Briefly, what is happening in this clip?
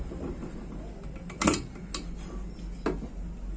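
Metal parts clicking and knocking as a motorcycle engine's gearbox input and output shafts, with their pinions, are eased together into the crankcase: a dozen or so sharp taps at uneven gaps.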